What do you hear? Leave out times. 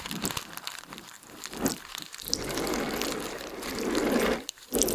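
Ballpoint pen scratching and crackling across paper, heard very close up, in uneven stretches broken by sharp clicks.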